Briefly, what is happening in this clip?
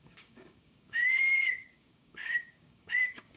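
A person whistling three notes of about the same high pitch.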